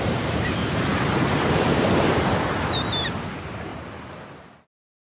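Steady wash of sea waves, fading out over the last couple of seconds and stopping about four and a half seconds in.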